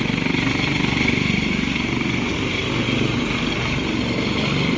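Helicopter hovering low as it lifts off: the rotor blades beat rapidly over the steady noise of the turbine engines, loud and unbroken.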